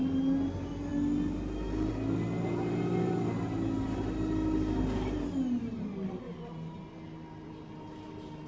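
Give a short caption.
An ADL Enviro 200 bus's engine and Voith automatic gearbox heard from inside the saloon as the bus pulls away, the drivetrain whine rising in pitch.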